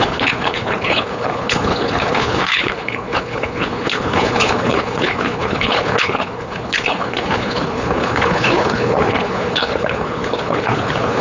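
Close-up chewing of chewy boneless chicken feet in spicy sauce: a steady run of wet clicks and smacks. About halfway through come drinking sounds from a glass of iced drink.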